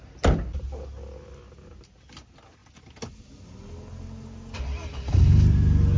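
A single sharp slam about half a second in. Then the Mercedes-Benz W124 300E's M103 straight-six is cranked and catches at once, about five and a half seconds in, and runs at a steady, smooth idle.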